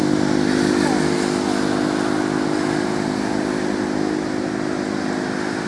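A motor engine running steadily at an even pitch.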